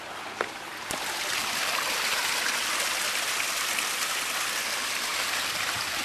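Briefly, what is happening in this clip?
Water running down a stone waterfall into a pool.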